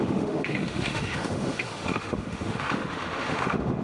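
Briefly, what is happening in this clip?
Hard small wheels of stunt scooters and a skateboard rolling over paving and concrete, with scraping grinds along a ledge and sharp clacks of tricks and landings.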